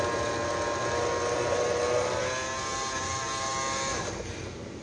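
Coffee vending machine dispensing coffee into a paper cup: a steady motor whine over a low hum, which stops about four seconds in as the pour ends.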